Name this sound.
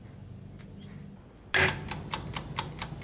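ticking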